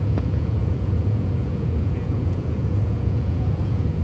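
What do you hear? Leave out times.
Airbus A319 cabin noise on final approach: a steady low rumble of engines and airflow heard through the fuselage, with a faint steady tone above it.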